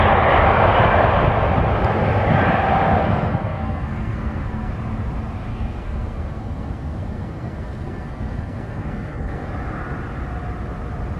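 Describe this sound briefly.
Jet engine noise from an Airbus A220-300's Pratt & Whitney PW1500G geared turbofans at takeoff power, heard from beside the runway with a few steady tones in the noise.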